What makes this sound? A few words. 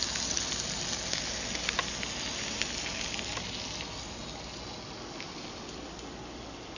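corn dog maker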